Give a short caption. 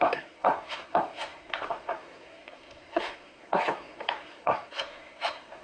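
Kitchen knife cutting a carrot on a wooden cutting board.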